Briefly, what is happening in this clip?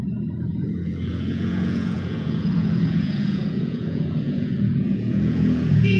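Motor traffic passing on the street: engine rumble and tyre hiss build up steadily.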